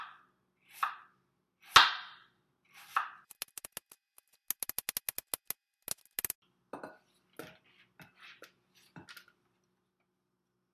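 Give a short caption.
A sharp knife slicing raw beets thinly, each stroke ending in a knock on the cutting board: a handful of separate chops.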